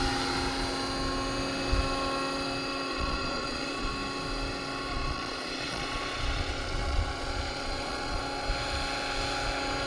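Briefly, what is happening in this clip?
Scale RC helicopter in flight: a steady whine from its motor and rotor drive over a lower rotor noise.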